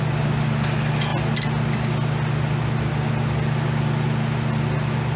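Steady low background hum of a machine shop, with a few light clicks about a second in.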